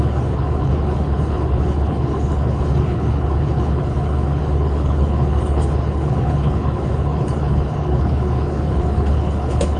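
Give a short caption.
Cabin noise of a Hankyu 2300 series electric train running towards its terminus: a steady low rumble with faint steady tones and a few faint clicks.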